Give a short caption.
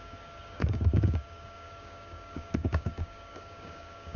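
Typing on a computer keyboard in short irregular bursts of keystrokes, each with a low thud, over a faint steady electrical hum.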